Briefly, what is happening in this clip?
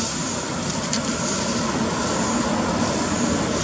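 A steady engine rumble from passing motor traffic, growing gradually louder.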